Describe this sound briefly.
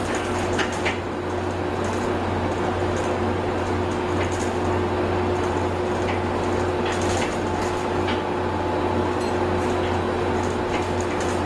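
Interior of a Plaxton President double-decker bus on the move: a steady engine drone under a loud, even whine from the cooling fan, with light rattles from the body.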